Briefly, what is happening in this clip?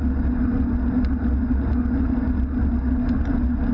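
Steady low rumble of a bicycle riding along a highway-side cycle lane: tyre and wind noise on a bike-mounted camera, with motor traffic running alongside. A few faint clicks are heard.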